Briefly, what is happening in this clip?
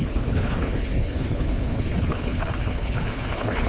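Mountain bike rolling fast down a gravel and dirt trail: steady wind rush over the bike-mounted camera's microphone mixed with the rumble and rattle of the tyres and bike over loose stones.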